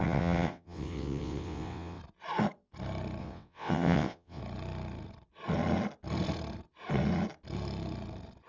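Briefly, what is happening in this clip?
Big cats roaring, a long string of short roar clips cut together, each breaking off abruptly into a moment of silence before the next.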